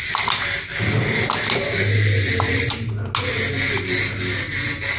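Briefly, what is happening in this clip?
Small motor of a battery-powered toy mouse whirring as it runs on a hard stone counter, with many sharp clicks and clatters as it bumps along and tips over. The whir breaks off briefly several times.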